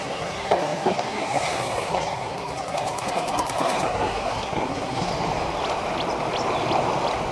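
Elephants wading and bathing in a waterhole: a steady wash of sloshing water with scattered small splashes, and short high chirps over it.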